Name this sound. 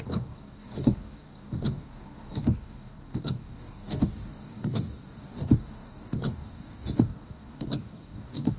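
windshield wiper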